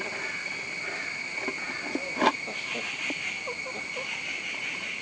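Terracotta roof tiles knocking and scraping lightly against each other as hands adjust them into a square box: a few soft clicks, the loudest about two seconds in, over a steady high-pitched whine.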